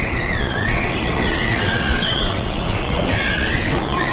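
Bumper cars running in an indoor arena: a steady loud rumble, with high whining tones that waver up and down in pitch over it.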